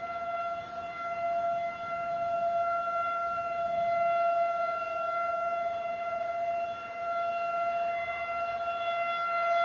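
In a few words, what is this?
warning siren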